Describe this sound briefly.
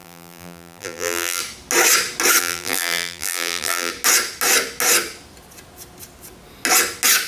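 Quick scrubbing and rubbing strokes in bursts as a small brush and a rag clean grime off a Stihl chainsaw's plastic housing.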